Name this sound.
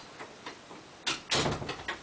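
door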